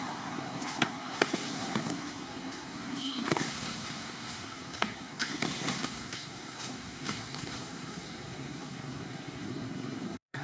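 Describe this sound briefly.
Hot charcoal steaming and sizzling with a steady hiss after being doused with water.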